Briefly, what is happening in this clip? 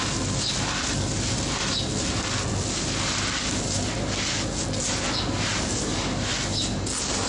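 Dry, gritty sand-cement crumbs being scooped, squeezed and dropped by hand: an irregular rustling crunch, with grains pattering down as they fall.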